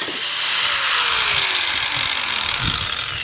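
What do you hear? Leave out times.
Angle grinder with an abrasive cut-off wheel cutting through 1/4-inch steel plate, a loud, steady grinding of disc on steel that shifts in pitch as the load changes.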